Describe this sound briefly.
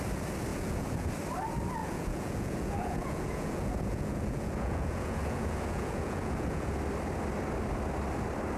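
Steady rush of wind and breaking seas washing along a cargo ship's hull, with wind buffeting the microphone.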